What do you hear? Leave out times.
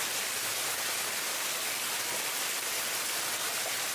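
Rain falling steadily: an even hiss with scattered ticks of single drops hitting surfaces.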